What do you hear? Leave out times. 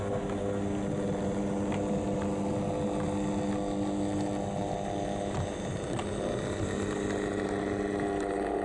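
OO-gauge model tank locomotive (Oxford Rail GER N7) running along the track.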